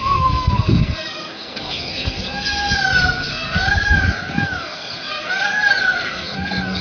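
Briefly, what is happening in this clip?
Indian peafowl calling in series of short, arching calls, several in quick succession and repeated throughout, with smaller birds chirping densely behind for much of it.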